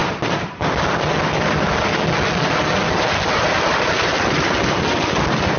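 A string of firecrackers bursting on the road, first a few separate bangs and then, from about a second in, a rapid unbroken crackle of loud bangs like machine-gun fire.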